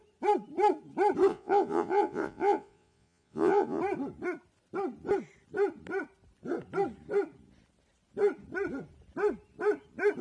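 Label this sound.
dog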